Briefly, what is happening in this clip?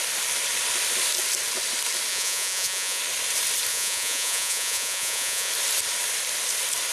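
Pieces of meat sizzling as they fry in a black iron pot, with a steady hiss.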